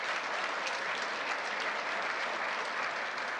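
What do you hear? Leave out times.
Audience clapping, a steady dense round of applause.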